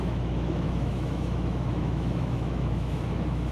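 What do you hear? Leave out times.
A small wooden motorboat under way: its engine runs at a steady low hum while water rushes along the hull, with wind buffeting the microphone.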